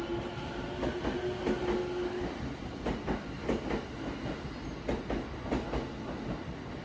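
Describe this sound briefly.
A 15-car JR East electric commuter train pulling out of the station.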